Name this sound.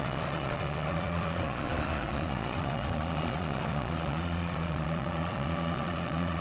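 tractor engine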